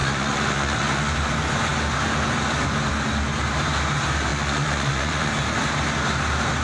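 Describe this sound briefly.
Steady engine drone and road noise of a vehicle cruising at a constant speed, heard from on board, with a strong low hum that holds level throughout.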